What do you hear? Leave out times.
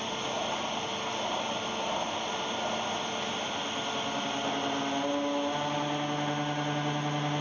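Makino J3 machining center running while a hob cutter cuts a spline on a steel crankshaft: a steady mechanical whine made of several tones.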